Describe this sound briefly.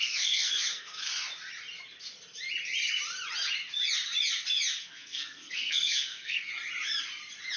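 Chopi blackbirds calling and singing: a dense run of rapid chattering and whistled notes that keeps going with only brief lulls.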